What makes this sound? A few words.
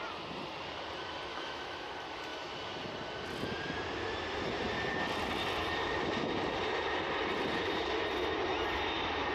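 jet airliner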